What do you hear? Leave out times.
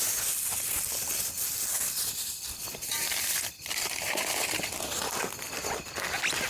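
Rustling and crinkling of camping gear and a bag being handled and packed away, with scattered footsteps on dirt ground.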